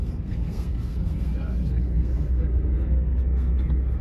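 Car cabin rumble from a taxi under way: a low, steady drone of engine and road noise that grows louder over the last two seconds, then stops abruptly at the end.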